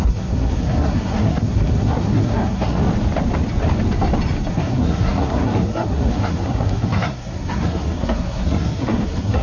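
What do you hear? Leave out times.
East Broad Top steam locomotive No. 15 and its train running, heard from just behind the tender: a steady rumble with the clatter of wheels on the rails.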